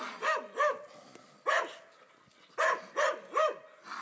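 Hunting dog barking at a raccoon: short, sharp barks in quick groups, about three together at first, a single bark a little later, then three more near the end.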